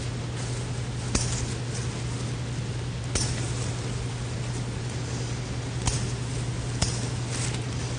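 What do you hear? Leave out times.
Scissors snipping the stems of an ivy houseplant.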